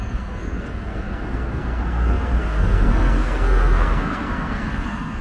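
A car driving past on the street beside the sidewalk: tyre and engine noise swells to its loudest about two and a half to three and a half seconds in, then fades, over a steady low traffic rumble.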